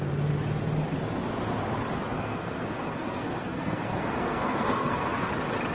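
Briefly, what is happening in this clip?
Freight train of rail tank cars rolling past.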